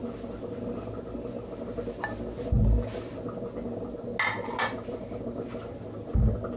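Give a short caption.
Dishes being handled on a stone board: a bowl knocking lightly a few times as dough is kneaded in it.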